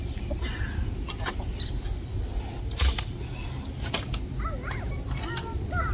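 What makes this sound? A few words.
click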